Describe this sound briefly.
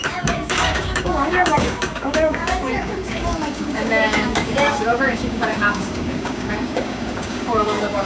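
Indistinct talking from children and adults in a room, with scattered light clicks and clatter.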